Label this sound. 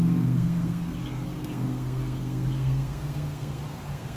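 vehicle engine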